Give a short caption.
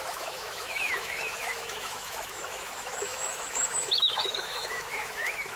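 Birds chirping and calling in short scattered bursts of high chirps over a steady hiss of trickling water.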